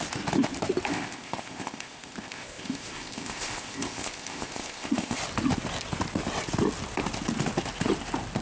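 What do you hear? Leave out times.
Horse cantering and jumping on sand arena footing.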